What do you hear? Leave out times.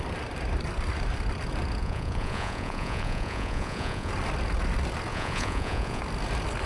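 Electric mountain bike riding over loose, stony trail: tyres crunching over rocks and the bike rattling over a steady low rumble.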